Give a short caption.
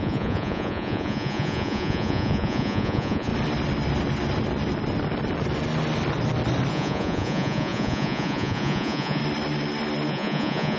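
Quadcopter's electric motors and propellers buzzing steadily while it hovers, heard close up from a camera mounted on the drone. The hum's pitch wavers a little over a constant hiss.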